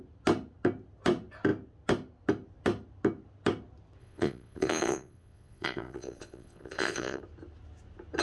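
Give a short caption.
Hammer blows on metal parts of an old drill press being taken apart or straightened. There is a quick cluster of strikes.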